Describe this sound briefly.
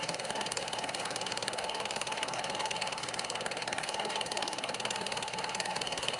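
Steady mechanical whir with a constant tone, unchanging throughout, typical of a Super 8 film projector running while the silent film is transferred.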